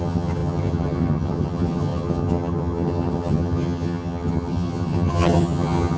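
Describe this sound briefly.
Cab interior of a DAF XF 530 truck rolling slowly: the PACCAR MX-13 diesel running with a steady low rumble and road noise.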